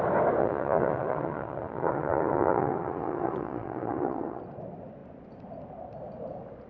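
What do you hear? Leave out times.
Jet engines of a three-ship formation, an F-22 Raptor, an F-35A and an F-86 Sabre, flying past.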